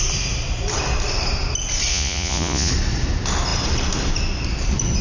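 Badminton rally: rackets strike the shuttlecock about once a second, with short high squeaks from shoes on the wooden court floor, echoing in a large hall.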